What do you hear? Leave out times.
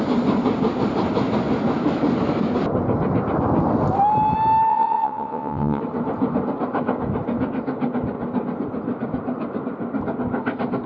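BR Standard Class 4MT 4-6-0 steam locomotive No. 75078 working past with a rapid, steady beat of exhaust chuffs.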